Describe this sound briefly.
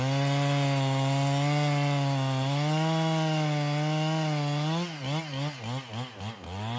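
Husqvarna 395XP, a large 94 cc two-stroke chainsaw, running at full throttle with its chain buried in a thick trembesi trunk, its pitch sagging under the load of the cut.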